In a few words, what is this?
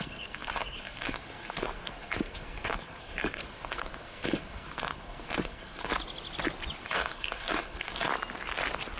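footsteps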